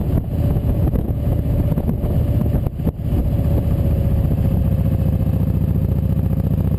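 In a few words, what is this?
motorcycle engine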